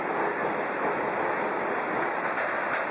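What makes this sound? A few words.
earthquake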